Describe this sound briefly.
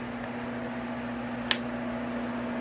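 Cardboard gift box being worked open by hand.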